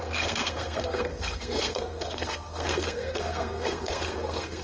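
Thin plastic of a soft-drink bottle bait hive crinkling and clicking in short, irregular crackles as it is handled and cut open with scissors.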